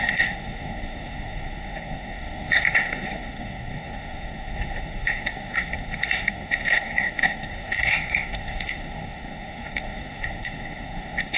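Scattered small clicks, taps and rubbing of fingers handling a diecast metal toy car, with one sharp click a little before the end followed by a quick run of small clicks.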